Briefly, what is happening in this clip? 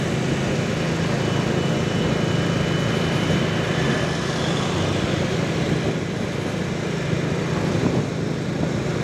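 Steady engine drone with road and wind noise, heard on board a vehicle moving along a city street, with other motorcycles and cars in the traffic around it.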